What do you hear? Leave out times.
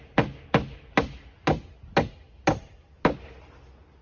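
Hammer driving nails into plywood roof sheathing.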